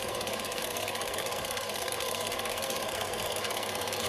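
A small machine running steadily, with a rapid, even clatter over a faint steady hum.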